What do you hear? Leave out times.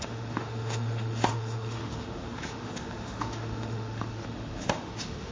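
Tennis rally on a hard court: a string of sharp, irregularly spaced pops from rackets striking the ball and the ball bouncing, over a steady low hum.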